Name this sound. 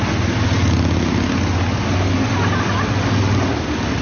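motorcycle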